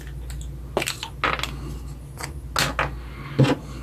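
Small plastic parts of a soldering-iron handpiece being handled: a handful of light, separate clicks and taps, the sharpest a little under three seconds in.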